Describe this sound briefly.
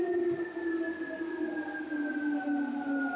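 Seibu 2000 series electric train running, its traction motor and gear whine in several tones falling steadily in pitch as the train slows down.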